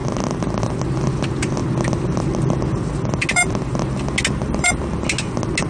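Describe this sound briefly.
Steady low drone of a car's engine and tyres heard from inside the moving car.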